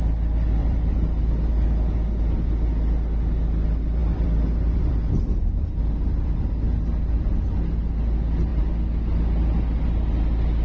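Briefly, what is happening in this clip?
A bus's engine running steadily at highway speed, heard from inside the cab, with tyre and road noise.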